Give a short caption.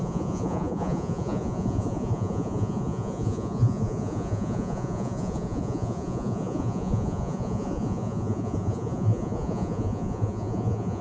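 Towboat's engine idling steadily with a low, even hum, with a few faint knocks over it.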